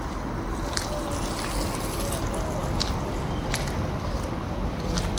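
Outdoor street ambience: a steady low rumble with a few light, scattered clicks and taps.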